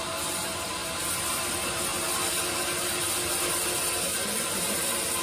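Log bandsaw running and sawing lengthwise through a teak log as the carriage feeds it into the blade: a steady mechanical whir with several constant tones, swelling slightly through the middle of the cut.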